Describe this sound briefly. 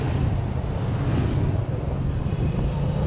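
Steady low drone of a motor scooter riding through city traffic, heard from the back seat.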